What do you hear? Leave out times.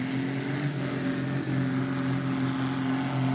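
Ford farm tractor's diesel engine running at full load as it pulls a weight-transfer sled.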